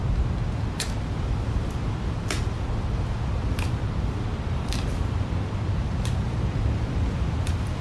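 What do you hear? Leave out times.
Hand loppers snipping through small branches.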